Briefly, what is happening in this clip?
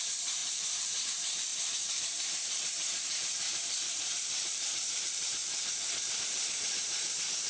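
Mount Washington Cog Railway's 0-2-2-0 cog steam locomotive No. 9 "Waumbek" hissing loudly as it works uphill, with steam blowing from low on the engine.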